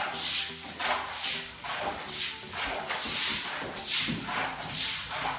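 Swishing scrubbing strokes over a wet, water-covered concrete floor, a hissing swish about every second.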